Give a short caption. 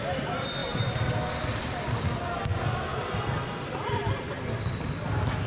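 Basketballs bouncing on a hardwood court in a large echoing gym, under steady indistinct chatter, with a few short high squeaks.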